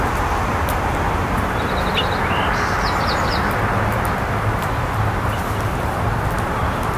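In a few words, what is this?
songbird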